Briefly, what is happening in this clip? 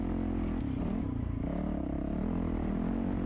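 Dirt bike engine running hard without a break, its pitch rising and falling again and again as the throttle is worked.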